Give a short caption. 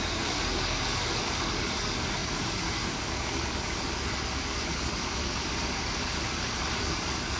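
Dump truck's diesel engine running steadily while its hydraulic hoist tips the bed and gravel slides off, with a broad hiss over a low rumble.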